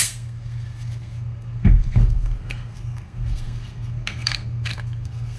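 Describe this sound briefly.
A run of five or six short, loud hissing sprays from an aerosol can, with faint handling knocks of reel parts afterward, over a steady low hum.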